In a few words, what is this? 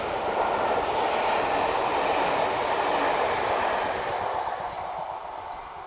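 steam train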